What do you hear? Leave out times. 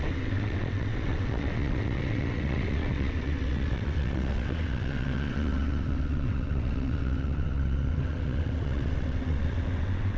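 Honda Africa Twin CRF1000's parallel-twin engine running while the bike is ridden, its pitch rising and falling as it speeds up and slows. Wind rushes over the microphone.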